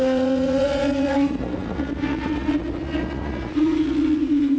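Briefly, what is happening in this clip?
Motorcycle engine running under way, its pitch rising and falling as the throttle is worked.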